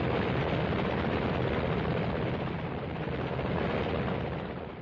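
Helicopters taking off, engine and rotors running as a steady noise that fades away near the end.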